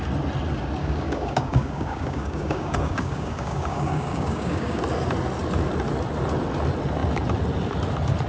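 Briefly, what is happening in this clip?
00 gauge Hornby model locomotives running on the layout's track.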